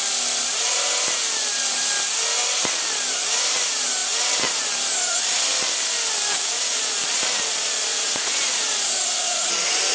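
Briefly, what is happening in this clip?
Corded electric chainsaw plunge-cutting into the side of a log, the motor's whine wavering up and down in pitch as the chain bites and eases off in the wood.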